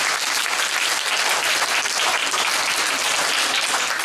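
A hall full of schoolchildren applauding, a dense steady patter of many hands clapping that fades near the end.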